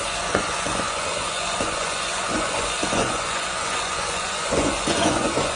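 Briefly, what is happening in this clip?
Electric hand mixer running steadily, its beaters churning softened butter in a glass bowl, with irregular knocks as the beaters strike the bowl.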